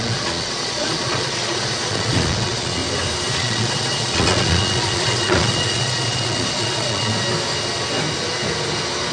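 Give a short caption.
Small train-themed roller coaster running along its track: a steady rumble and hiss of the wheels on the rails.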